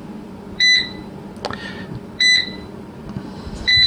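Cosori air fryer's touch control panel beeping as its buttons are pressed to set the cooking time and temperature. There are two single beeps about a second and a half apart, then a quick run of beeps near the end.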